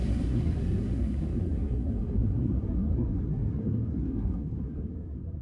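Airliner cabin noise during the landing rollout, with the ground spoilers raised: a loud, steady low rumble from the engines and the wheels on the runway, easing off near the end.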